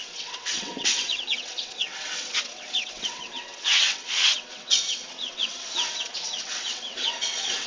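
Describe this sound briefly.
Several baby chicks peeping continuously, a dense stream of short, high, downward-sliding peeps, with occasional brief rustling noises mixed in.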